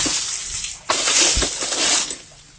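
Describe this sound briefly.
Stiff oil palm fronds being cut from the crown with a long harvesting pole.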